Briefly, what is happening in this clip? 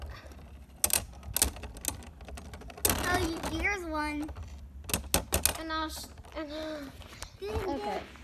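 Beyblade spinning tops clashing in a plastic stadium: rapid, irregular sharp clicks and clacks as the tops strike each other and the stadium walls.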